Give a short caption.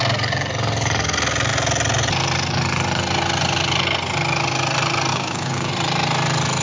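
Electric power tool motor running steadily while working wood, a low hum under a noisy, uneven cutting sound that swells and fades.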